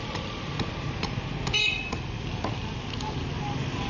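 Cleaver chopping fish on a wooden chopping block: a string of sharp knocks, about two a second, over steady street traffic noise. A brief high-pitched toot comes about two seconds in.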